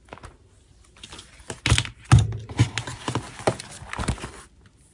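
A ring-bound planner being handled: a run of clicks and knocks with papery rustling, the loudest a dull knock a little over two seconds in.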